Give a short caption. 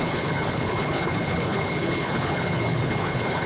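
AOKE CNC flatbed cutting machine running while its cutting head cuts printed paper labels: a steady mechanical whir with a constant high whine.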